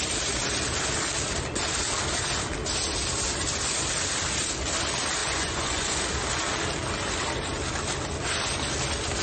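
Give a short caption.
Aluminium foil and butter paper crinkling and rustling as they are folded and pressed around a joint of lamb.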